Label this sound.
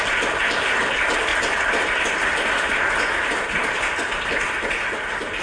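applause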